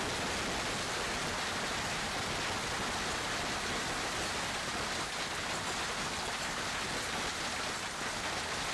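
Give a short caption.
Heavy hail pelting a swimming pool and paved deck.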